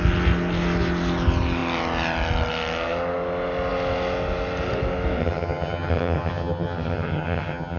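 Saito FG-41TS 41 cc four-stroke flat-twin engine driving the propeller of a radio-controlled model plane in flight, running at a steady note. The pitch shifts slightly about three seconds in.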